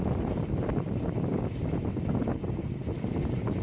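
Steady wind rushing over the microphone at the open window of a moving vehicle, with the vehicle's low running noise underneath.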